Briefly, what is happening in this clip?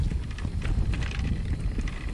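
Orbea Rise e-mountain bike riding over a rough trail: tyres crunching on gravel and stones and the bike rattling in a steady stream of clicks, with wind rumbling on the helmet-camera microphone.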